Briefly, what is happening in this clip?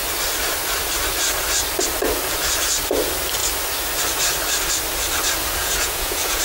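Marker pen writing on a whiteboard: faint scratchy strokes.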